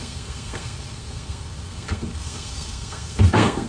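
A kitchen cupboard door shutting with a loud knock near the end, after a faint knock about halfway through, over a low steady room hum.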